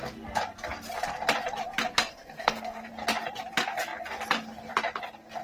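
Battery-powered cat toy running under its round fabric cover: a steady motor hum with irregular ticking clicks about twice a second.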